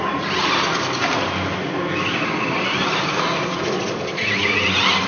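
Traxxas Rustler RC truck's VXL brushless electric motor whining as it accelerates in bursts, the pitch rising three times.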